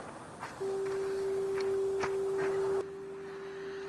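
A single steady pure tone at one unchanging pitch starts about a second in. It drops to a lower level about three seconds in and carries on steadily, with a few faint clicks beneath it.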